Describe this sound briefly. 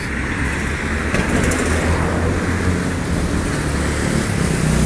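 A car passing on the street.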